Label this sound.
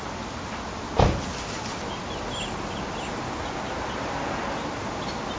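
crow wings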